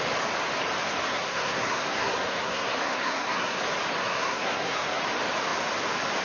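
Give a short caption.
Muddy flash-flood water rushing over rocks and small rapids in a forest stream, a steady, unbroken rush.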